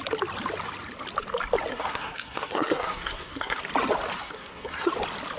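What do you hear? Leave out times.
Kayak paddle dipping into calm water stroke after stroke, with splashes and water dripping off the blades.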